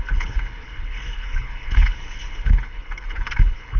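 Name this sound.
skiing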